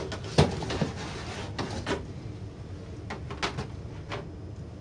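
A string of sharp clicks and knocks from parts being handled on a workbench, irregularly spaced, the loudest about half a second in.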